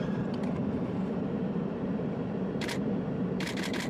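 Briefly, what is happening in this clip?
Street traffic noise.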